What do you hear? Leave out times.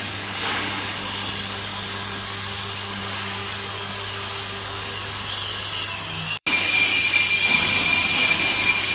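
Five-axis CNC router's spindle whining as it carves a wooden board, over a steady low machine hum.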